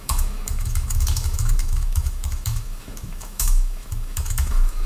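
Typing on a computer keyboard: a fast, uneven run of key clicks with a few short pauses.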